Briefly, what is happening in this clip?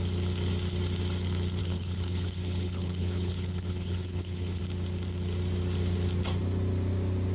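Self-shielded flux-core arc welding with NR-305 wire: a steady crackling arc hiss over the drone of a Lincoln 305D diesel engine-driven welder.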